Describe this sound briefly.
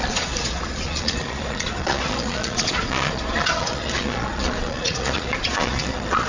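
Chopsticks tapping and scraping against stainless steel bowls and plates during a meal: a few light, scattered clicks.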